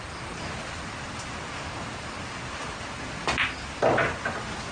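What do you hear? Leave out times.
A pool cue strikes the cue ball with a sharp click.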